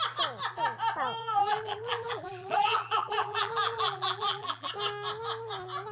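A woman's loud, prolonged belly laughter in rapid high-pitched pulses. She catches her breath twice and then bursts out again.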